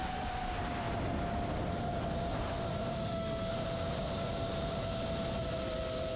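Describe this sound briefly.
Small drone's electric motors and propellers whining in flight.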